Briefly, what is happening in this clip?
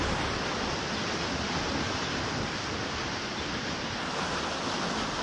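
Steady rush of flowing water in a small canal, an even wash of noise throughout.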